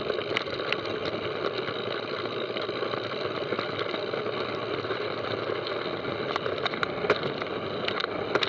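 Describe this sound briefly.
Mountain bike ridden down a rough enduro trail: steady rolling and rushing noise with scattered clicks and rattles throughout.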